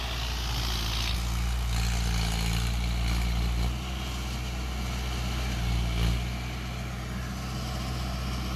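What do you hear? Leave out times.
Mahindra Arjun 555 DI tractor's four-cylinder diesel engine running steadily under load while driving a rotavator that churns the soil.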